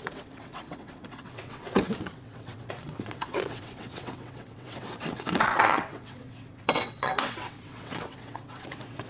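A cardboard box being opened: a knife slitting the packing tape and the cardboard flaps pulled apart, giving irregular scrapes, taps and rustles.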